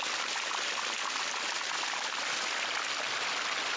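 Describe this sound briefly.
Water pouring out of a plastic pipe and splashing into a small ditch, running off down it: a steady rushing splash.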